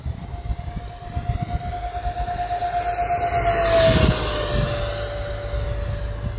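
Large radio-controlled Harrier AV-8B model's turbine whining as it flies past. The whine swells to its loudest about four seconds in, drops in pitch as it passes, then fades.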